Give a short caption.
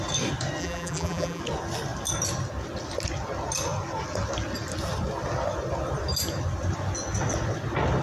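Outdoor ambience: small birds chirping now and then over a steady low background, with light clicks and rustles.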